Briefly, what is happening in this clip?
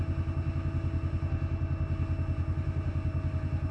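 A vehicle engine idling with a steady, even beat.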